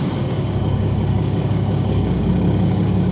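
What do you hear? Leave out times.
Ram pickup's Cummins turbo-diesel engine idling steadily.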